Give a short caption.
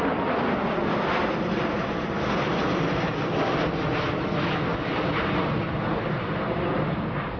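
Airbus A330-900 airliner's jet engines at takeoff power as it climbs away, a steady loud rush with a slowly falling whine.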